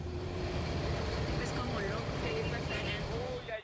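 Steady low rumble of a moving bus heard inside its cabin, with faint passenger voices; it cuts off abruptly near the end.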